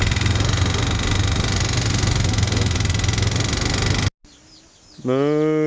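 Quad bike engine running under way, heard from the rider's own ATV, for about four seconds, then cut off abruptly. Near the end a cow gives one short low moo, with birds chirping faintly.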